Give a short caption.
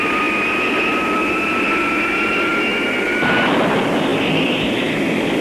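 Jet aircraft noise.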